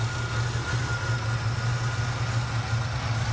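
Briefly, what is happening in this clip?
Oldsmobile 442 Hurst Edition's V8 idling steadily with a low, even hum, heard up close in the open engine bay.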